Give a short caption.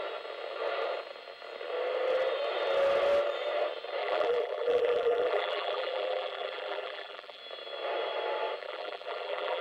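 Amateur radio receiver playing the ARISSat-1 satellite's FM downlink: a muffled, hissy SSTV slow-scan television signal that swells and fades.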